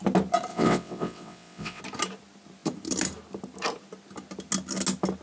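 Irregular clicks, knocks and light clatter of an LED floodlight's metal front cover and small screws being handled on a workbench as the cover goes back on.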